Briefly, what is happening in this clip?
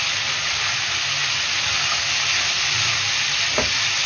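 Jackfruit curry sizzling in a nonstick frying pan while a wooden spatula stirs it, with a steady frying hiss and a few soft knocks of the spatula against the pan.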